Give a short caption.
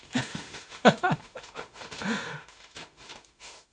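Thin plastic shrink-wrap crinkling in soft, irregular crackles as a cat walks around with it wrapped around its body.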